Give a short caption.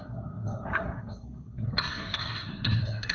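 Scattered clicks of carrom strikers and coins on boards, over a steady low hum.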